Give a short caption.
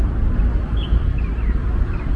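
Street ambience: a steady low rumble of traffic.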